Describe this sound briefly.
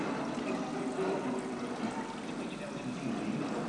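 Water running and splashing steadily in the galvanized metal tub of Rauschenberg's Oracle sculpture, mixed with a continuous jumble of broken voices and noise from the sculpture's built-in radios.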